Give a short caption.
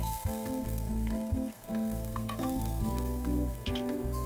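Sliced onion and minced garlic sizzling in hot oil in a stainless steel pan, stirred with a wooden spoon, with scattered light clicks. A tune plays in the background.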